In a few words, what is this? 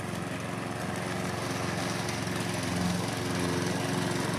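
lawn mower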